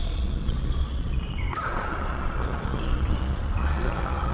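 Badminton rally: repeated racket hits on the shuttlecock, with court shoes squeaking on the floor about two seconds in and again near the end, over steady hall noise.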